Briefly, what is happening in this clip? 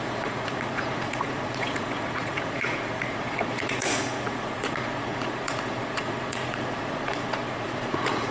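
Small, scattered clicks and ticks of a screwdriver working a screw into a plastic plug housing and of the plug being handled.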